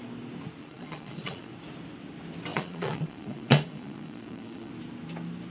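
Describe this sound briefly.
Kitchen clatter: scattered knocks and clinks of pans and utensils.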